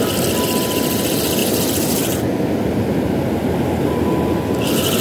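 Wind buffeting the microphone over the steady rush of breaking surf. A brighter hiss comes in for the first two seconds or so and again near the end.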